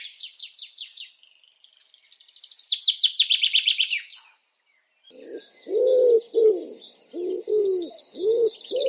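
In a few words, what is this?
bird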